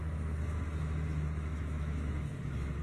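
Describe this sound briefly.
Six-cylinder Liebherr diesel of a 210 hp Schlüter Super Trac 2200 TVL-LS tractor running, heard from inside the cab, its engine speed shifting a few times as the tractor is manoeuvred.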